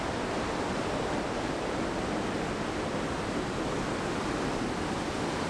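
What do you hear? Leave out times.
Steady rush of white water pouring over a river weir, an even, unbroken noise.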